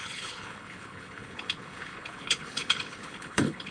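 Small metal clicks and taps as slider nuts are fed into the slots of an aluminium CNC router bed, with one louder knock a little before the end.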